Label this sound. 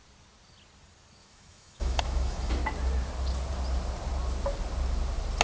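birds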